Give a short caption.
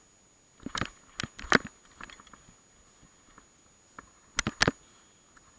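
Mountain bike knocking and rattling over a rough, stony trail.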